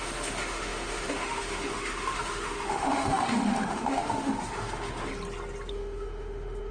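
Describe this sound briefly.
Toilet flushing with its water supply shut off: the tank drains through the held-open flapper into the bowl without refilling.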